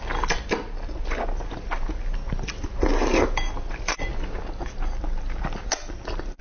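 A person slurping and chewing noodles from a bowl of spicy malatang broth: short wet clicks and smacks throughout, with a longer, louder slurp about two and a half seconds in.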